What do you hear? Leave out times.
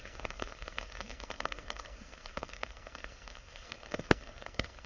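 Light rain pattering and dripping, a steady hiss with many small drops and a few sharper ticks.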